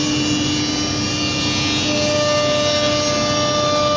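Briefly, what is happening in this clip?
Philicam FLDM1224 ATC CNC router at work, its spindle whining at one steady pitch over a constant rush of cutting noise. Higher whining tones start and stop in stretches as the machine moves.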